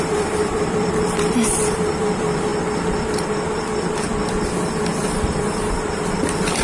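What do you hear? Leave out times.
A steady hum holding one tone throughout.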